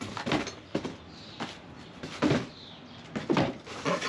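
Items being packed into cardboard shipping boxes: a series of knocks and thuds as they are set down against the cardboard, about six in all, the loudest about two and three seconds in.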